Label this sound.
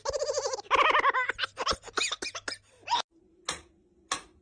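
metronome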